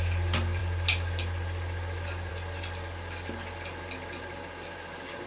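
Light scattered clicks and ticks from hand-stitching leather with a needle and thread, over a low steady hum that fades out.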